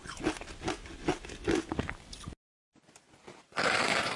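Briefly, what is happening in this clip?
Close-miked biting and chewing of matcha-powder-coated ice.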